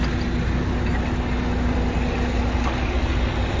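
A steady low rumble with a faint steady hum, like a vehicle engine running nearby.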